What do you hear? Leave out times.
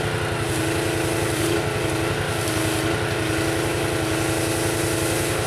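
Small engine running steadily, driving the hydraulics of a Jussi 400 ATV trailer crane as its grapple arm swings.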